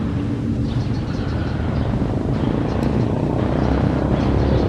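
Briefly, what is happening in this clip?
Motor vehicle engine running close by.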